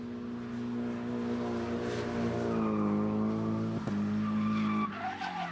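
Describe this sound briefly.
Drift car's engine held high in the revs while its rear tyres screech in a long slide through a corner.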